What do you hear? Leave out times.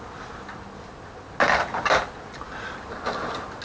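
Plastic model-kit sprues being handled, lifted and set down on a cutting mat: scattered light clicks and clatters.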